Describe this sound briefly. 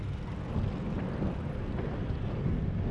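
Ride noise from a bicycle rolling along a cycle path: steady wind rumble on the microphone and tyre noise, with frequent short rattles and knocks as it runs over pavers and bumps.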